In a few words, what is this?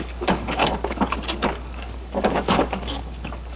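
knocks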